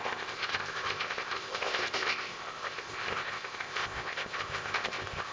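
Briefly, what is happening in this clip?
Running noise of a passenger train heard at its open coach door: wheels on rails with wind at the doorway.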